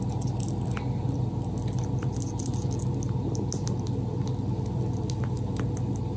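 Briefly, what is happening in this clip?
Stoat (ermine) chewing soft raw minced meat: a run of faint, irregular wet clicks and smacks over a steady low hum.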